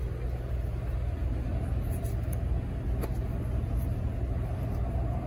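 Steady low rumble of workshop background noise, with a few faint clicks around the middle as an Allen key turns the loose intake manifold screws on a two-stroke string trimmer.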